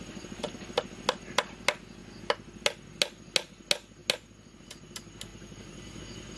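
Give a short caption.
A hammer driving nails into a small wooden box.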